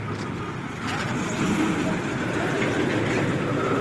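Ten-wheeler cement mixer truck driving past close by, its diesel engine and tyres getting louder about a second in as it comes alongside.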